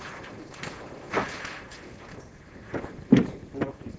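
Handling noise on a miniature puppet set: scattered faint knocks and rustles, with a brief scrape about one and a half seconds in and a louder thump about three and a half seconds in.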